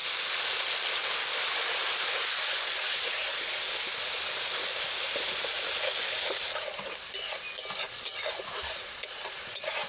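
Spice paste in an aluminium kadai sizzling hard as a little water is poured into the hot oil. The sizzle dies down about six and a half seconds in, while a metal spatula stirring and scraping the pan makes a run of sharp clicks.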